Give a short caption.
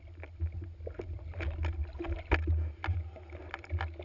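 Underwater noise picked up by a camera mounted on a wooden speargun: a continuous low rumble of water moving against the housing.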